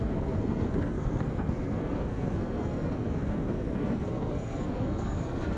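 Rushing wind noise on the microphone from airflow during paraglider flight. It is a steady, loud buffeting, strongest in the low end.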